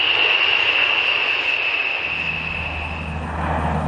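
A formation of A-10 Thunderbolt II jets passing overhead with the high, slightly falling whine of their TF34 turbofans. About two seconds in, the whine fades as the steady low drone of a C-130 Hercules's turboprops comes in.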